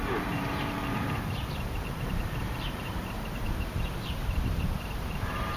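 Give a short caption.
Electric motor and propeller of a foamboard RC airplane whining steadily.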